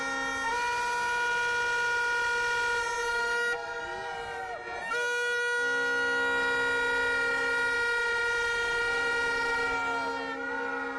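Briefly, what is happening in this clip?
A crowd blowing many hand-held horns: several steady held notes at different pitches overlap.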